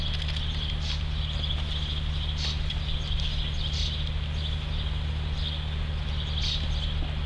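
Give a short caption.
Outdoor ambience: a steady low hum and a faint steady high hiss, with a few brief high clicks or chirps scattered through.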